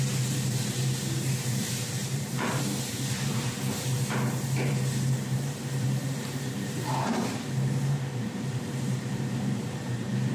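Steady low machine hum, with a few light clicks and knocks scattered through, the loudest a little under two thirds of the way in.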